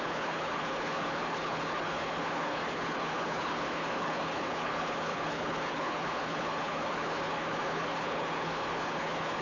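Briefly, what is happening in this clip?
Detroit Diesel 6-71 two-stroke diesel engine running steadily at an even speed, loud and unchanging.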